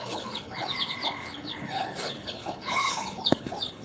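Chickens clucking in the background, with quick high chirps throughout. A single sharp click stands out about three and a half seconds in.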